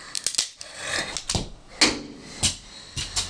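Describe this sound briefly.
Scotch Magic Tape being handled.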